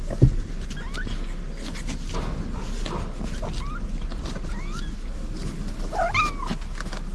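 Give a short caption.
Young kittens giving short, high, squeaky mews several times.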